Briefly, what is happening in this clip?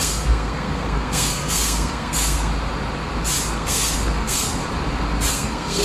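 Railway station platform ambience.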